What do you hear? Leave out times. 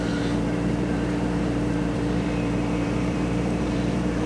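Steady electrical hum with a few fixed, unchanging tones and a low rumble underneath.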